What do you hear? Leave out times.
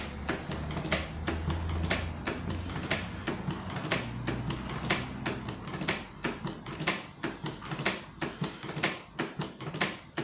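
Homemade twin solenoid engine running after a hand spin of its flywheel.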